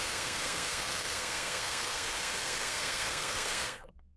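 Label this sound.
hair dryer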